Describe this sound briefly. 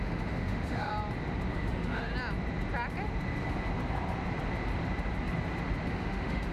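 Steady low rumble inside a moving vehicle.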